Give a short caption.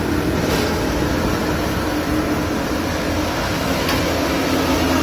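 Crawler combine harvester's diesel engine running at a steady, even hum as the machine creeps slowly across the paddy on its tracks.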